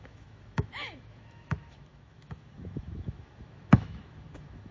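A basketball bouncing on a concrete driveway: a few separate sharp slaps, the loudest about four seconds in. A brief pitched cry comes about a second in.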